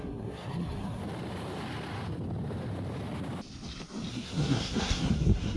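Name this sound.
wind noise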